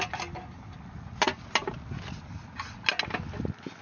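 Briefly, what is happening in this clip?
Metal mess tins knocking and clinking as they are handled and set down on a bamboo table, with bag rustling between the clinks. The knocks come irregularly, several of them ringing briefly.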